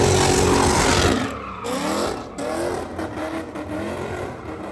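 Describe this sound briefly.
A car's engine held at high revs with tyre squeal as it spins donuts.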